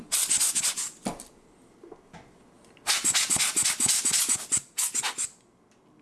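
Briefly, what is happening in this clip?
Close-up rubbing and scratching of a small hand tool and fingers working at a Nikon F3 camera body's focusing-screen opening.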